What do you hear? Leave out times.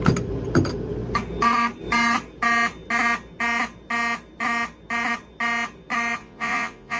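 A fire alarm pull station is pulled with a few sharp clicks.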